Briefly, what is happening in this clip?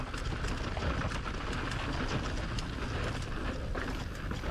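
Enduro dirt bike ridden along a rough trail: the engine runs continuously under varying throttle.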